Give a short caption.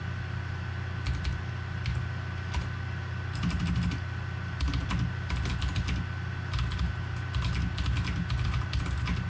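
Typing on a computer keyboard.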